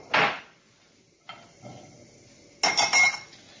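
Pots, pans and a utensil handled on a gas hob: one loud knock shortly after the start, then a quick burst of metallic clinks and clatter near the end.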